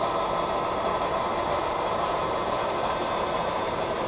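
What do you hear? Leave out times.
HO-scale model freight train running on the layout's track: a steady whir with a faint rolling rattle from the cars' wheels on the rails.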